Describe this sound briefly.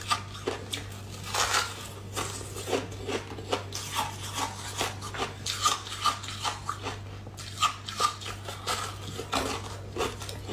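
Porous freezer-frost ice being bitten and chewed.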